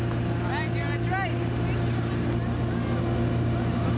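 Amphibious tour boat's engine running with a steady low drone, with passengers' voices and a few brief high-pitched exclamations about a second in.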